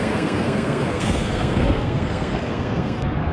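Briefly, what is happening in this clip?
Loud, steady rush of whitewater rapids churning around a kayak, heard close on the paddler's camera, with abrupt jumps in tone where separate clips are cut together.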